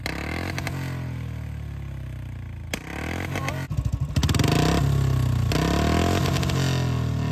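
Royal Enfield Bullet single-cylinder engine running at a steady idle, then revved up about three and a half seconds in and held at higher revs for several seconds before easing off near the end.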